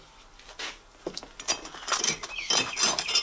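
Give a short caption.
Steel tools clinking and knocking against the crucible and furnace rim while working molten aluminium.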